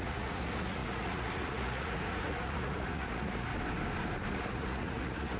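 Steady rush of wind over a bicycle-mounted GoPro's microphone while riding at racing speed in a road-race bunch, loud and unbroken.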